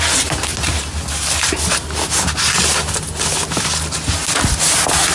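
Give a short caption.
Paper being handled: pages of a ring-bound instruction manual and loose documents leafed through and shifted about, giving scattered light rustles and taps over a faint low hum.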